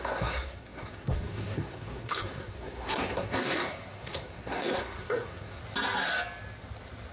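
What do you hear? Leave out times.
A steel spoon stirring a thick curry in a metal pot, scraping and clinking against the pot in irregular strokes.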